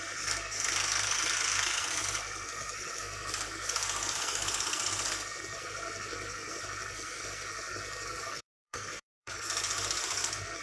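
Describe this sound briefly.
Crawler excavator's diesel engine idling steadily.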